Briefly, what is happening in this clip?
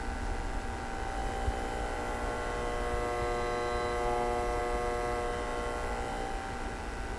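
Power transformer of a Carver MXR-2000 receiver's magnetic-field power supply humming under load. While the amplifier is driven with a 1 kHz sine wave, it sings along at that frequency.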